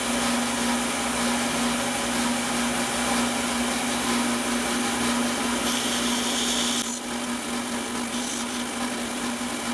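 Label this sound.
belt sander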